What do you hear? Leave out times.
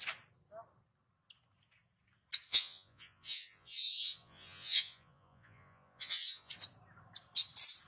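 Infant macaque giving distress screams: repeated short, high-pitched squeals in clusters with brief pauses, as it is pinned and handled by its mother.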